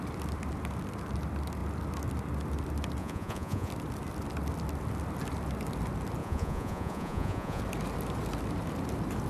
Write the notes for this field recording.
The Drive Westfield Drive Parker Avenue Brackenfield Road Salters Road, Sleet driven on the wind, through the treetops, Father and son, kick a yellow football, back and forth, it skids through puddles, Two mistle thrushes move off